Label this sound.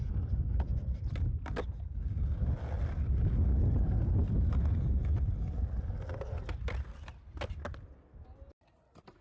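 skateboard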